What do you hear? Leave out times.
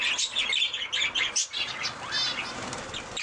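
Budgerigars chattering and warbling continuously, with many sharp clicks and taps scattered throughout.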